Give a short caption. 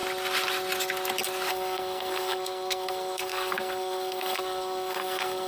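Small scattered clicks, taps and rubs of a hot glue gun, ribbon and socks being handled on a tabletop, over a faint steady hum.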